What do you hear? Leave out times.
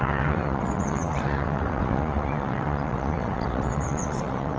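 Outdoor park ambience: a steady distant hum of wind and town.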